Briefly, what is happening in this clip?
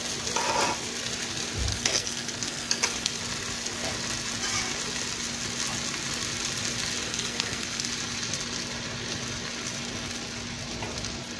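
Beaten eggs frying over chopped tomato, onion and chile in a frying pan, a steady sizzle.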